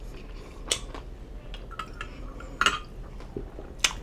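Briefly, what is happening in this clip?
Close-miked chewing of French fries.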